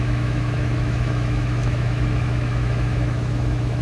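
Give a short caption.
Electric fan running with a steady low hum.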